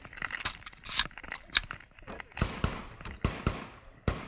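A run of sharp clacks and knocks as a Chinese Type 53 Mosin-Nagant carbine is handled between shots at a wooden barricade: its bolt is worked and the rifle is shifted. The knocks come in about three pairs in the second half, each far quieter than a shot.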